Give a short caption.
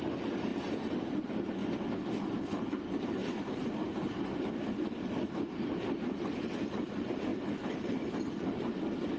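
An express passenger train's coaches rolling past at moderate speed, wheels clattering on the rails in a dense, steady rumble.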